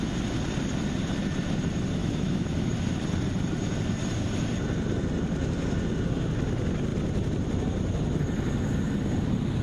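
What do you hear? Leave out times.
Mil Mi-17 helicopter running steadily on the landing zone: a continuous heavy rotor and engine noise with a thin, high turbine whine over it.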